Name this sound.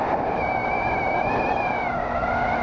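motorcycle engine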